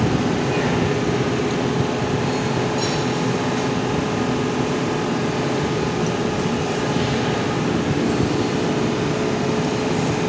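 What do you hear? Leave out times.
Hammer tapping a steel punch against a cooling-fan motor part, in three quick runs of light metal-on-metal strikes.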